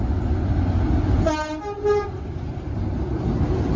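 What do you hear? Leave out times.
Class 33 and Class 50 diesel locomotives approaching, their engine rumble building up.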